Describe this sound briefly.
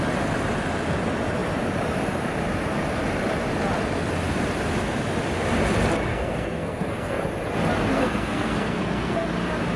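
A fire engine's diesel engine running steadily at idle, mixed with street noise.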